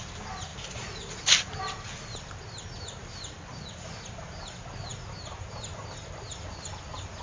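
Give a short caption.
A bird chirping over and over, faintly.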